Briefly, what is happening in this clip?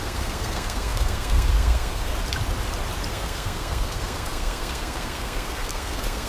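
Steady rain falling, a dense even patter.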